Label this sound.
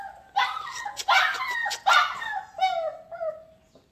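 puppy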